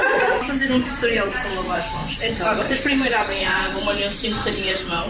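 People talking and chuckling, the voices fading near the end.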